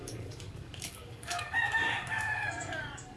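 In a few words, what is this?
rooster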